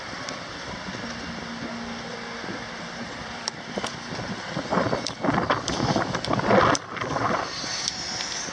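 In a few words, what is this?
wind noise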